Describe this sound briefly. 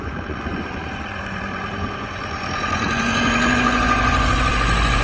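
John Deere 323D compact track loader's diesel engine running.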